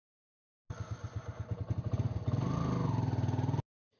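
Small scooter engine riding along, starting abruptly about a second in with a rapid low putter, then getting louder and rising in pitch as it accelerates, before cutting off suddenly just before the end.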